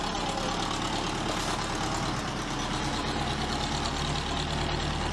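Farm tractor engine running steadily.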